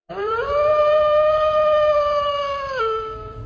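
A wolf howl: one long call that rises quickly at the start, holds a steady pitch, then drops to a lower pitch about three seconds in and fades away.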